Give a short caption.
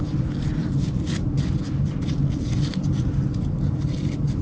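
Gingham fabric ribbon rustling softly in short strokes as hands loop and tie it into a small finger bow, over a steady low hum.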